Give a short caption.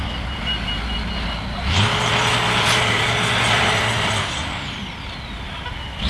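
Heavy diesel construction machinery running steadily while a crane lifts a steel tank dome.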